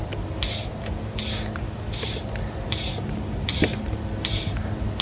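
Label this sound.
fly line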